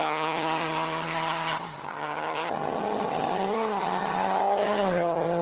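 Rally car engines at high revs on a gravel stage. The pitch drops sharply as a car goes by at the start, then holds steady. After an abrupt cut about a third of the way in, another car's revs rise and fall as it drives through.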